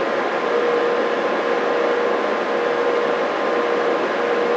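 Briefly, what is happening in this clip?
Stryker SR955HPC 10-meter radio receiver's audio output hissing steadily, with a weak AM test tone fading in and out of the noise. The receiver is being fed a test signal turned down to a fraction of a microvolt, near its noise floor.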